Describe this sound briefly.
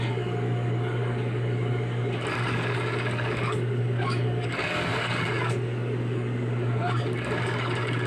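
Industrial overlock sewing machine running: a steady low motor hum under repeated bursts of fast stitching as fabric is fed through.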